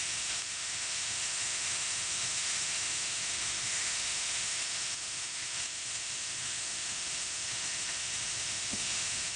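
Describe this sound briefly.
Flour-dredged cod pieces frying in oil on a flat griddle.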